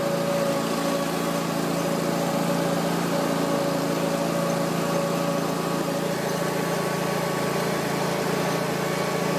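Exmark Lazer Z zero-turn mower's engine running steadily at an even speed as the mower is driven along a road.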